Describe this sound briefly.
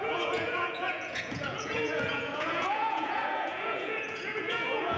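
A basketball bouncing on a hardwood court during live play, with the voices of players and spectators echoing in a large gym.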